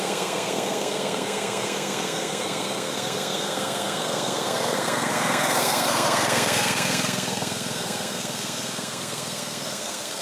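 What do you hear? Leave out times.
Passing motor vehicles: engines running.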